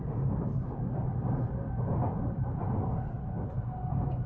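Onboard running sound of a JR West 223 series 5000 sub-series electric train: a steady low rumble of wheels on rails, with faint steady tones joining about two seconds in.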